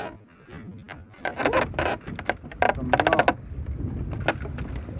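Gillnet being hauled by hand over the wooden gunwale of a small fishing boat, with scraping and knocks, over a steady low rumble of wind and sea.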